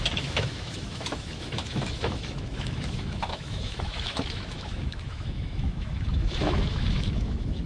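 Wind buffeting the microphone aboard a small fishing boat at sea, a heavy low rumble with the sea's noise and scattered short knocks and splashes.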